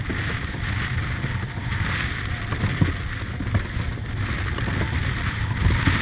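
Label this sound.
wind and water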